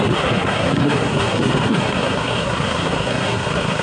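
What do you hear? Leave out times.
Single-cylinder engine of a walk-behind two-wheel tractor (patpat) running steadily as it works the field.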